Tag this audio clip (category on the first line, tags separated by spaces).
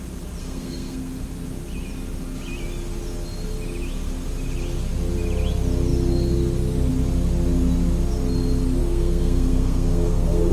Soundscapes > Nature
natural-soundscape soundscape nature sound-installation phenological-recording data-to-sound modified-soundscape Dendrophone alice-holt-forest artistic-intervention weather-data field-recording raspberry-pi